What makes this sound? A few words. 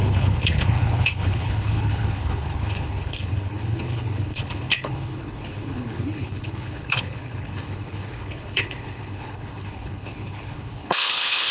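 angle grinder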